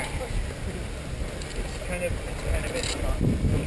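Low wind rumble on the microphone, with faint voices talking a little way off; no engine is running.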